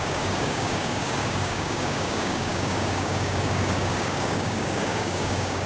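Ocean surf breaking and washing among shoreline rocks: a loud, steady rush of water.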